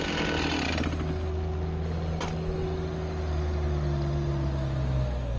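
Gas chainsaw finishing a cut through a maple log, then dropping off the throttle about half a second in and idling, its pitch slowly sinking. One sharp click sounds midway.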